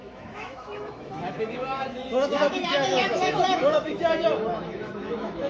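Indistinct chatter of several people talking at once, louder from about halfway through.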